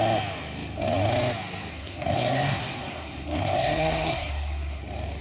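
Chainsaw revving in four surges, each rising then falling in pitch, about a second and a quarter apart; it dies away near the end.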